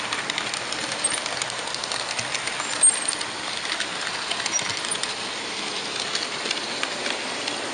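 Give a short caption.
HO-scale model train running along its track, heard from a camera riding on it: a steady hiss with scattered clicks.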